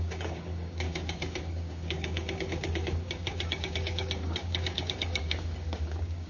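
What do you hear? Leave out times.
Diesel engine of a Komatsu PC210-10MO hydraulic excavator running steadily under load as the bucket digs and curls through broken rock.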